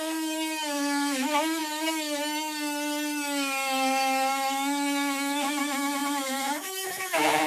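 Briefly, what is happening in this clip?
DeWalt cordless oscillating multi-tool running steadily, its blade cutting along the edge of a fibreglass boat floor where it meets the hull side. The high whine holds one pitch and dips briefly several times as the blade loads up.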